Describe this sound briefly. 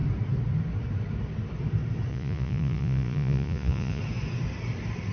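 Steady low rumble of a car's engine and tyres on the road, heard from inside the moving car.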